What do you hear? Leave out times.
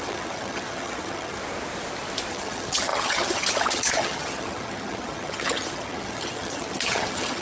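Steady rush of a flowing trout stream.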